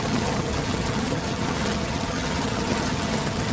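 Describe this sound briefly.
Camera drone's electric motors and propellers whirring steadily, recorded from the drone's own onboard camera, with a constant hum and a rushing hiss.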